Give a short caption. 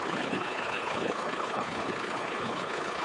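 Street traffic ambience.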